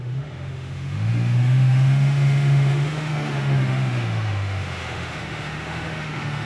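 Toyota Tacoma pickup's engine revving up as it pushes through a muddy rut, held high for about three seconds and then easing off to a lower steady run, with tyres churning through mud and water.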